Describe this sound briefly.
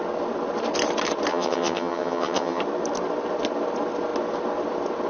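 LEGO plastic bricks handled and pressed together.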